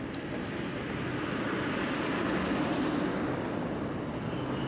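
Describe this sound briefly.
Road traffic going by on a multi-lane road.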